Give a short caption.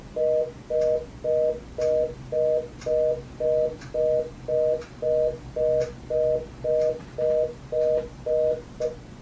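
Telephone reorder (fast busy) tone on the line.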